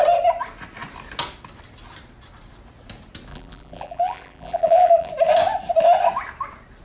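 Toddler laughing in high, repeated giggles, breaking off about half a second in and starting again around the middle, with a couple of sharp taps.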